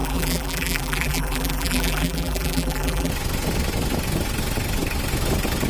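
Mitsubishi L300's 4D56 four-cylinder diesel engine idling steadily with its rapid diesel clatter, freshly tuned, its valve clearances and injection pump just set.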